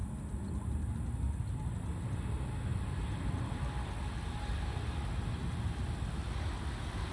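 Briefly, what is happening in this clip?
Jet engines of a Boeing 737-700 airliner at takeoff power as it lifts off and climbs away.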